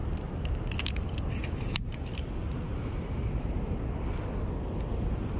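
Steady low rumble, with a few sharp clicks from handling the baitcasting rod and reel in the first half.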